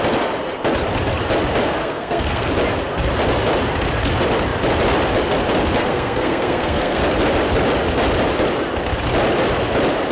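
Aerial fireworks display: many shells bursting at once in a dense, unbroken run of crackling and popping.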